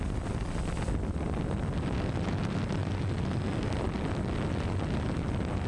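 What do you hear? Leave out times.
DJI Phantom quadcopter's motors and propellers buzzing, heard from the camera mounted on the drone.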